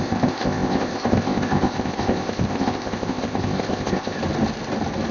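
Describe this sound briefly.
Heavy rain drumming on a car's roof and windows, heard from inside the car: a dense, steady patter of drops with no let-up.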